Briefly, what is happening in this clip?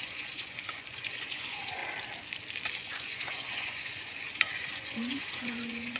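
Hot oil sizzling steadily in a frying pan as chopped vegetables are sautéed until fragrant over a wood fire, with a spatula stirring and clicking against the pan now and then.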